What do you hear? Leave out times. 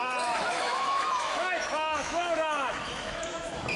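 Basketball game in a large sports hall: a ball bouncing on the hardwood floor, sneakers squeaking, and players and spectators calling out.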